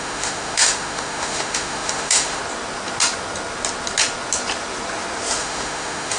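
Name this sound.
hand tools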